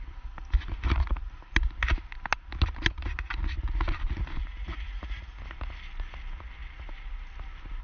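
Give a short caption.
Wind buffeting the microphone of a camera riding along on a moving road bicycle, with tyre noise on the tarmac path.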